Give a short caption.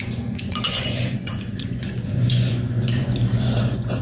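Spoons and chopsticks clinking against ceramic bowls and plates during a meal: many small, scattered clicks and clinks.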